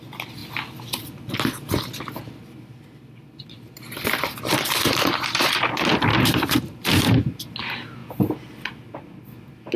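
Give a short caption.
Irregular bursts of rustling and tapping: handling noise close to the microphone.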